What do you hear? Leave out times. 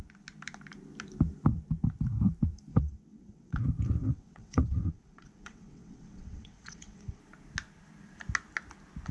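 Chopsticks stirring raw mullet pieces in a soy-sauce marinade inside a plastic container: light clicks of the chopsticks against the container and wet squishing.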